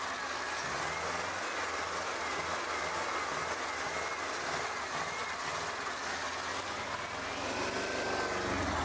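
A 1975 LuAZ off-roader's air-cooled V4 engine idling steadily with its cooling fan running, heard up close in the engine bay.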